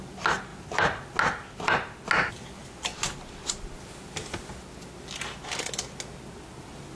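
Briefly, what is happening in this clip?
Kitchen knife chopping vegetables (onion, green onion, green chili, shiitake mushrooms) on a wooden cutting board.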